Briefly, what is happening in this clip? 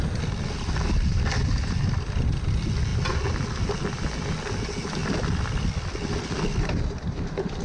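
Wind buffeting the microphone of a handlebar-mounted camera on a cyclocross bike riding a rough dirt trail, over a steady low rumble of tyres on the ground. Several sharp clicks and rattles come through as the bike jolts over bumps.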